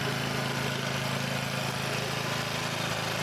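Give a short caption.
Small petrol engine of a Muck-Truck wheeled mini dumper running steadily as the loaded dumper drives along, its note shifting briefly late on.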